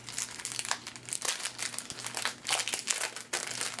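Wrapper of a pack of baseball cards being opened and crinkled by hand, a dense run of irregular crackles.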